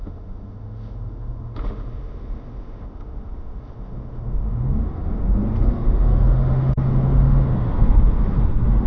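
Car engine and road rumble heard from inside the cabin, getting louder about halfway through as the engine note rises while the car accelerates.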